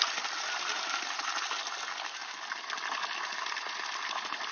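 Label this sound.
water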